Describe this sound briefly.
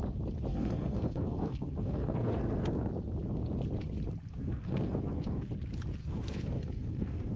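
Strong wind buffeting the microphone on an open boat.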